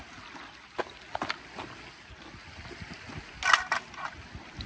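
Scattered knocks and scrapes of an angler moving over shoreline rocks with a landing net while playing a fish, with a louder short burst about three and a half seconds in, over a steady hiss of wind and water.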